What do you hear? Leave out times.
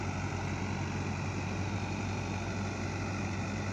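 Rice combine harvester running steadily as it cuts and threshes standing paddy: an even engine drone over a broad whir of the machinery.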